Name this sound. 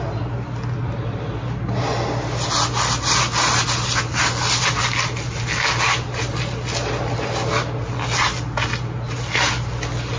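gloves rubbing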